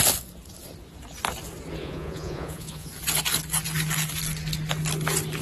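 Mostly near silence, opening with a brief crunch of a footstep on dry fallen leaves and soil, followed by scattered faint crackles of dry leaves.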